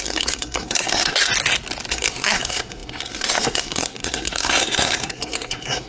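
Plastic wrapper of a Topps Chrome value pack of trading cards crinkling as it is torn open and peeled back by hand, a run of rustling crackles that thins out near the end.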